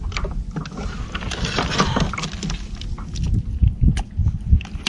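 Handling noises aboard a fishing kayak: scattered knocks and clicks against the hull and gear as a caught fish is handled, over a low rumble of wind on the microphone.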